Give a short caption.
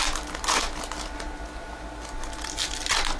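Shiny foil trading-card pack wrappers being torn open and crinkled by hand.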